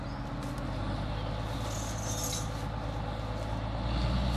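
Diesel engine of a forestry machine running under load while it pulls an overturned farm tractor back onto its wheels. Its sound shifts about a second in and grows louder near the end.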